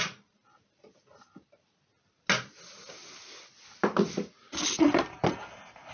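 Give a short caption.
Cast-iron wood stove doors being shut and latched by hand.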